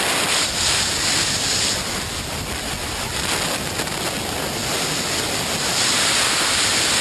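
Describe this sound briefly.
Freefall wind rushing over a GoPro's microphone during a tandem skydive: a loud, steady noise.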